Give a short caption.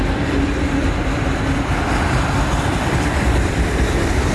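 Freight train of autorack cars rolling past: a loud, steady rumble of steel wheels on the rails, with a steady low tone running through it.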